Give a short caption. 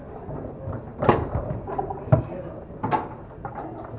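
Foosball in play on a Tornado table.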